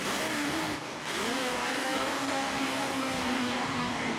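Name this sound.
drag motorcycle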